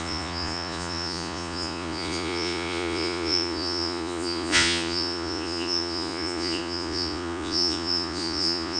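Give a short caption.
A cricket chirping continuously in short, evenly repeated high-pitched pulses, over a low steady hum.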